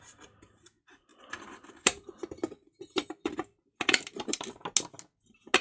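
LED floodlight casing being handled and pried open by hand: an irregular string of sharp clicks and knocks as the front frame is worked away from the finned back casing.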